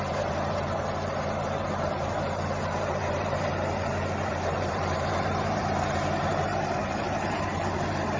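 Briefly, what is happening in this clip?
Diesel engine of a Caterpillar backhoe loader carrying a stone-quarrying chain-saw arm, running steadily at an even pitch.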